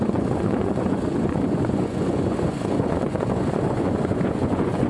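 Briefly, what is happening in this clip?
Motorbike engine running steadily while riding along at speed, mixed with a steady rush of wind over the microphone.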